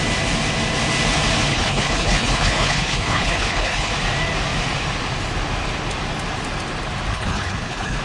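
Empty autorack freight cars rolling past, a steady noise of steel wheels running on the rails, with a faint thin high squeal that fades out about halfway through.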